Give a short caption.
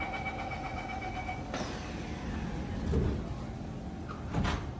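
Kawasaki C151 train's rapid door-closing warning beeps.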